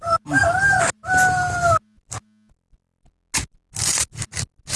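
A rooster crows once, in two parts, over the first two seconds. Then, from about three and a half seconds in, a coconut husk is forced down onto a metal husking spike and torn, giving a run of crunching, tearing strokes that grow loudest near the end.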